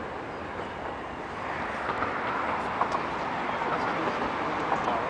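Steady noise of city traffic, swelling a little about one and a half seconds in.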